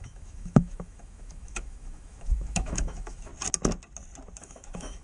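A metal hook tool clicking and scraping against a coolant hose fitting and its retaining clip: a handful of sharp clicks, the loudest a little under a second in.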